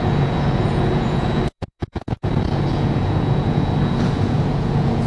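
Steady low rumble and hum inside a Singapore MRT Circle Line train car, with a faint high steady tone. The sound drops out briefly about one and a half seconds in.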